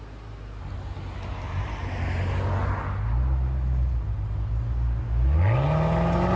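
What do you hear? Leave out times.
BMW X6 M Competition's twin-turbo 4.4-litre V8 through a valved Fi Exhaust catback with the valves open: a low engine rumble builds.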